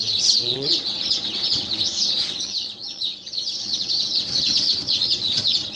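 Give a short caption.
Many newly hatched chicks peeping without pause, a crowd of short, high cheeps overlapping one another.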